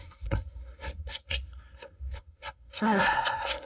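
Paper and a photo being handled on a desk: soft rustles and light taps, with a dull thump about half a second in. About three seconds in comes a short sigh.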